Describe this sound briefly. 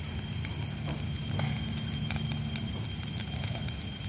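Charcoal fire crackling, with many short sharp pops, under catfish grilling on bamboo skewers. A steady high-pitched whine runs underneath.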